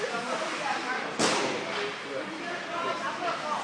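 Indistinct chatter of several people in a large room, with one sharp smack about one and a half seconds in.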